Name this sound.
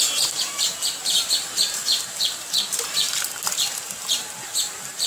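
bird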